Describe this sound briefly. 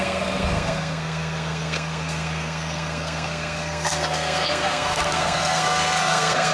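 Large mobile crane's engine and hydraulics working as it swings a precast concrete culvert section: a steady low hum under a whine of several tones.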